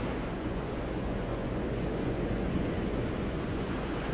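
Small waves breaking and washing up a sandy beach, with wind on the microphone and a steady high-pitched hiss over it.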